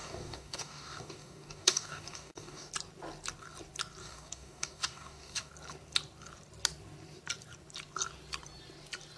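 Close-up chewing of a mouthful of crunchy cereal with granola clusters: short sharp crunches come about two a second at an uneven pace, the loudest about one and a half seconds in.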